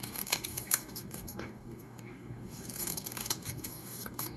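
Scissors snipping through paper in a series of short cuts, the two loudest snips about half a second and a second in.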